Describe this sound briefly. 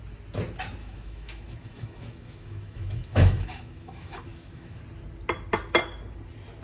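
Pots and dishes clattering: scattered metal knocks and clinks.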